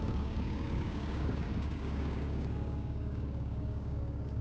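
Ford Falcon ED engine idling steadily, quiet and smooth, just fired up after eight years without running.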